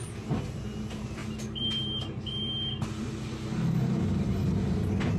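Solaris Urbino 8.9LE city bus engine running at low speed, heard from inside the bus, getting louder about two-thirds of the way through as the bus moves forward. A sharp click comes just under half a second in, and two short high beeps sound near the middle.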